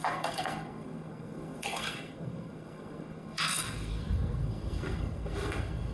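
A few sharp metallic clinks and knocks as the stainless-steel jar of a mixer grinder is handled and lifted off its base, with a faint low rumble under the last couple of seconds.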